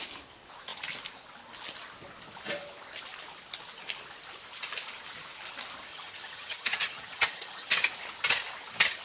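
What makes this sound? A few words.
shovel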